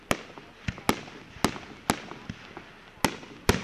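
Aerial fireworks shells going off in a display: a string of sharp bangs, about eight in four seconds at uneven spacing, each with a short echoing tail.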